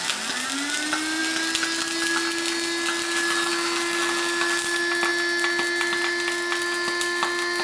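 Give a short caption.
Homemade high-voltage plasma arc crackling and sizzling where it burns into the hot charcoal-gas and hydrogen flame, a dense run of small snaps and hiss.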